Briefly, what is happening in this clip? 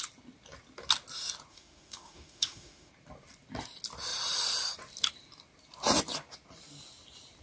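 A person chewing a mouthful of chicken curry and rice eaten by hand, with wet smacks and scattered sharp clicks.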